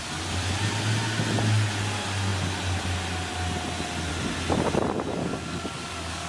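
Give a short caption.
Diesel train's engine running and revving.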